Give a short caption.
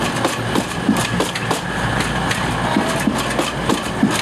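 Two coupled Class 222 Meridian diesel multiple units running past close by along the platform: a steady rumble of underfloor diesel engines and rolling wheels, with a frequent irregular clatter of wheels over rail joints.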